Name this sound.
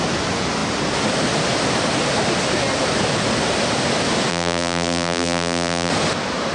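waterfall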